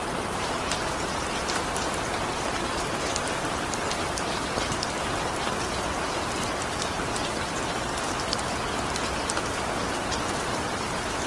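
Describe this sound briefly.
Steady rain falling, an even hiss with many separate drops ticking on a surface.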